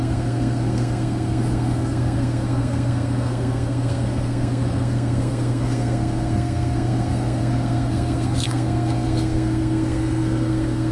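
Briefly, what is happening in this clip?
Steady low electrical hum of running vending machines, their refrigeration and fans.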